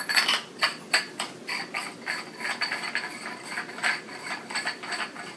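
Parts of a Spyder Fenix paintball marker being fitted together by hand: a run of quick, irregular plastic-and-metal clicks and scrapes.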